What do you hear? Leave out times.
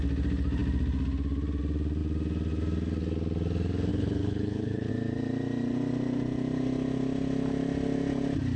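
Kawasaki Ninja 400's parallel-twin engine under way.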